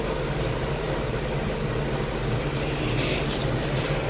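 A steady low background hum, with a brief soft hiss about three seconds in.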